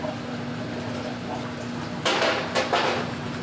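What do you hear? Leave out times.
Steady hum of commercial kitchen machinery.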